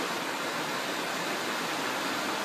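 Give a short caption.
Steady rush of airflow and turbofan engine noise heard inside the cockpit of a Cessna Citation Encore in flight.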